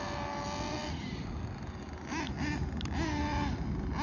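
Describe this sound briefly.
Kyosho Inferno NEO ST 3.0 RC truggy's small nitro engine revving hard and easing off again and again as it is driven, its pitch rising and falling, with scattered clicks.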